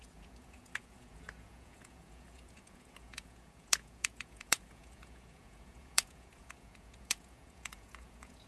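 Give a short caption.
Prairie dogs chewing chickpeas.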